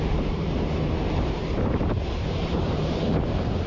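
Twin Yamaha 250 outboard motors running steadily with the boat under way, a low engine hum under the rush of the churning wake and wind buffeting the microphone.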